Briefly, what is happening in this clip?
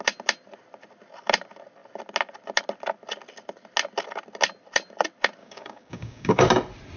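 Kitchen knife slicing a Korean radish into matchsticks on a plastic cutting board: quick, irregular taps of the blade through the radish onto the board.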